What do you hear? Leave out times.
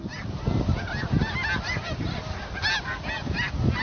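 A large flock of snow geese calling together: a dense, continuous chorus of overlapping short honks, over a low, uneven rumble.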